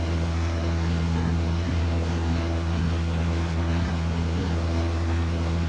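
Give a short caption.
Cessna 172's piston engine and propeller droning steadily in cruise flight, with a constant rush of airflow over it.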